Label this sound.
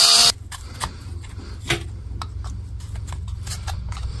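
power tool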